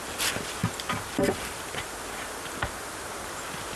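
A few faint, sharp wooden knocks and snaps, three or so spread through a quiet stretch, from green wooden poles being handled and trimmed of sharp stubs on a bed frame.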